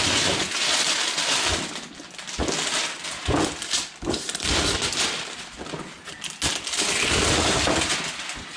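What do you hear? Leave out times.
Gasket packaging being cut open and unwrapped by hand, most likely a plastic bag.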